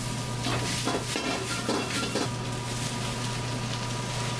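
Bean sprouts and shredded carrot dropped by hand into hot oil in a wok, crackling and sizzling as they land. The crackle is thickest for the first couple of seconds, then settles to a steady frying hiss.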